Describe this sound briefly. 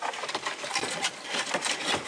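A car stereo in its Metra plastic dash-kit bracket being worked into a Toyota Tacoma dash opening by hand: irregular scraping, rubbing and small clicks of plastic against plastic.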